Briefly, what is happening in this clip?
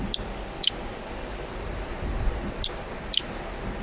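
Computer mouse clicking.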